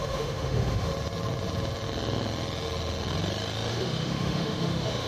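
Fiber laser marking machine running while it marks a metal plate: a steady machine hum and buzz with a few held tones and no breaks or sudden sounds.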